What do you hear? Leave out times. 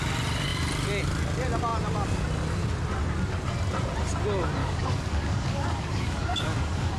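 Busy street ambience.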